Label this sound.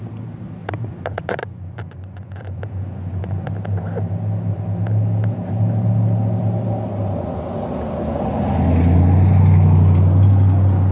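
traffic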